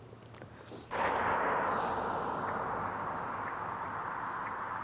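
A steady outdoor rushing noise that starts abruptly about a second in and slowly eases off, with faint ticks about once a second.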